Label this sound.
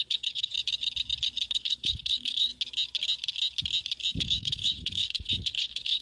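frog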